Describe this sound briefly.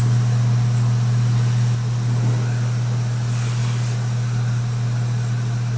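A steady low hum.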